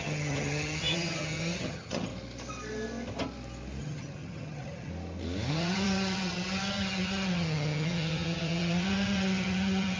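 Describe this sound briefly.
Cat skid steer loader's diesel engine running under load while it carries a large log in its bucket, its pitch rising and falling repeatedly as the throttle and hydraulics change.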